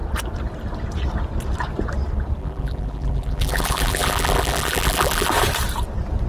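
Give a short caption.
Black Labrador retriever swimming in a river, its paddling giving small splashes and water sounds.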